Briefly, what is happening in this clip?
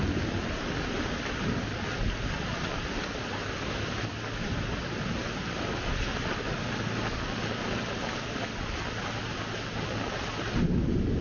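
Heavy rain falling steadily.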